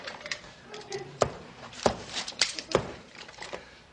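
About four sharp knocks and thumps in the middle seconds, with faint low voices in the first second.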